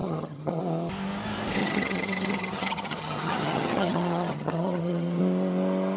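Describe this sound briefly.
Lancia Delta HF Integrale's turbocharged four-cylinder engine revving hard through the gears: its pitch climbs again and again, broken by gear shifts, in two long pulls with a lift between them. A few short high squeals come over it.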